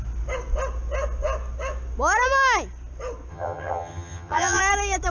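A dog barking in quick short yaps, about four a second, then a loud cry that rises and falls in pitch, and a longer wavering cry near the end.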